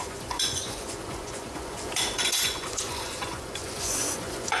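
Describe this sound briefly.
Cutlery and dishes clinking and tapping at a meal.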